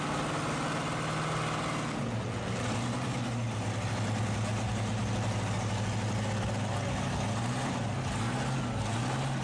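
Lifted pickup truck's engine running hard under heavy pulling load. Its pitch drops about two seconds in, then holds steady.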